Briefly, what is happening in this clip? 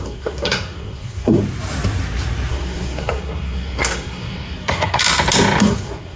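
Scattered, irregular metallic clicks and knocks as a hydraulic floor jack is slowly lowered by its handle, letting the BMW's rear trailing arm carrier come down.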